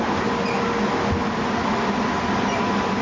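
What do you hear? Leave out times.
Interior running sound of a Tobu 20050 series electric train car with GTO-thyristor VVVF inverter traction gear, travelling at speed. Steady rumble of the car on the track, with a faint steady two-note hum.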